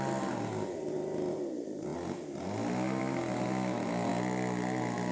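Two-stroke chainsaw running at part throttle; its engine note sags for about a second and a half, then climbs back and holds steady.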